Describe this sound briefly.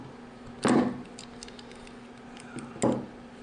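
Pliers working a small hose clamp and the fuel hose off the metal fittings on top of a truck's fuel tank: a string of sharp, irregular metal clicks and knocks, with a steady low hum underneath.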